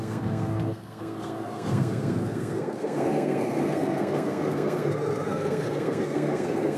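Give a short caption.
Steady rumbling roar of a foundry at work, with gas burning off in flames from the vents of freshly poured brake-drum sand moulds.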